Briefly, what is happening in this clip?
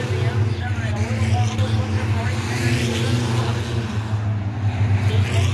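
A pack of Six Shooters class stock cars racing around a short oval, their engines running steadily under load as they pass in a line.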